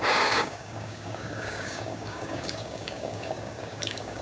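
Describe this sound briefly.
A person's short breathy puffs close to the microphone while tasting the curry for salt.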